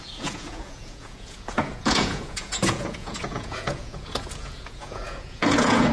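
Scattered knocks and clunks as a split air-conditioner's outdoor unit is handled on its metal wall brackets, ending with a louder scraping clunk about half a second long near the end as the unit is shifted into place.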